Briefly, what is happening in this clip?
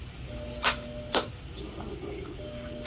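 Sharp, separate taps and clicks, about seven of them spaced irregularly, from a container of DTF adhesive powder being handled and tapped while the powder is spread over a printed transfer film.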